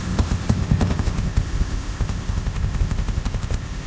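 Light, irregular clicking of a computer keyboard, key taps scattered through, over a steady low hum.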